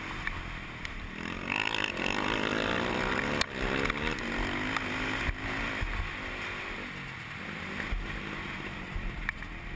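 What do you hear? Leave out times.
A racing quad's engine heard from on board, revving up and dropping off again and again under hard riding, with knocks and rattles from the rough dirt track.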